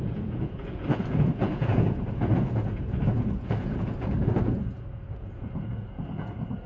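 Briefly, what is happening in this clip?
Haruka airport express train running.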